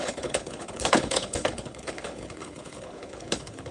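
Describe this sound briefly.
Two Beyblade X spinning tops, Sphinx Cowl 4-80 High Taper against Phoenix Wing 5-60 Point, spinning and colliding in a plastic stadium.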